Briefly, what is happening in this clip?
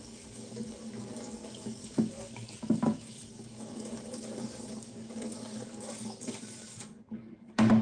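Kitchen tap running water onto a wooden cutting board being rinsed over a stainless steel sink. A few sharp knocks cut through the water.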